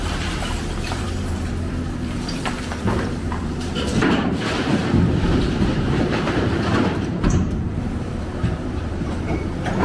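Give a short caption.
Heavy diesel machinery running steadily.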